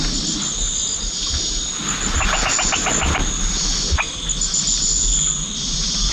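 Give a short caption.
Insects shrilling in a steady high-pitched chorus that swells and fades in regular pulses.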